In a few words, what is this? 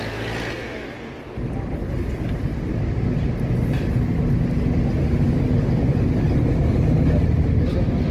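vehicle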